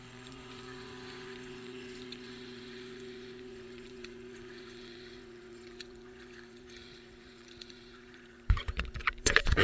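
Water swishing around a racing kayak, with a powerboat's engine droning steadily in the distance, its pitch sinking slowly. About eight and a half seconds in comes a sudden loud burst of splashing and buffeting on the camera.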